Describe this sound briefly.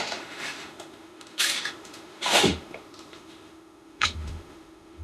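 Plastic mailer bag rustling in a few short crinkly bursts as it is moved.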